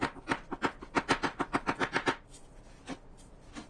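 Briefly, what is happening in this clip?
A knife chopping a soft bath product on a cutting board.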